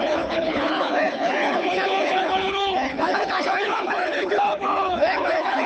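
A crowd of men talking loudly and shouting over one another in a dense, agitated babble of overlapping voices.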